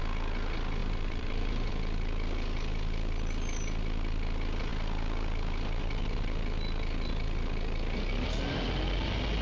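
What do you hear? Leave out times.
Scania city bus heard from inside the passenger cabin while driving: a steady diesel engine rumble with rattles and road noise.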